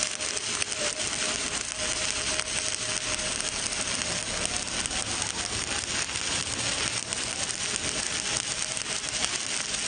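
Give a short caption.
Stick (shielded metal arc) welding on steel plate: the electrode's arc crackles and sizzles steadily without a break.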